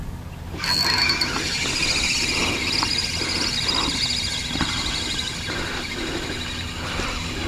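Spinning reel being wound to retrieve a feeder rig, a high whirring that starts about half a second in and stops abruptly near the end.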